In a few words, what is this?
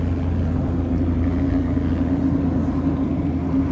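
speedboat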